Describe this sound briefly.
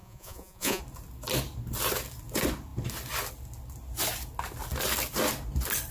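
Soft, inflated clay slime being pressed and stretched by hand.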